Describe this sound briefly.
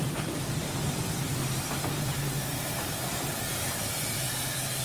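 Container freight train wagons rolling past close by, with a rushing noise and the clatter of wheels over the rails.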